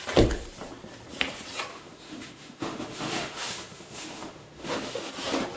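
Rustling and handling of a nylon gear bag and its recovery straps, with a dull thump about half a second in and scattered soft rustles and a click after it.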